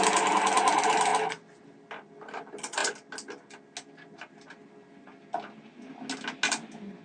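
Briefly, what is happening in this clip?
Benchtop milling machine humming steadily while metal parts click and knock against its vice and table.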